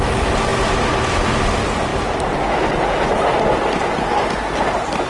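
T4 tram-train running on the rails: a steady rumble, with light clicks from the track joining in about halfway through.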